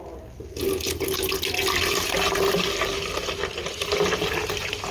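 Milky sulfur-and-water mixture poured through a funnel into a plastic bottle, starting about a second in: a steady splashing fill with many small crackles as the liquid lands and froths.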